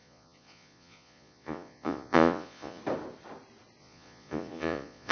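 Wooden loveseat parts knocking together as the curved top piece is fitted onto the slats. There is a run of sharp knocks about one and a half seconds in and a second group near the end.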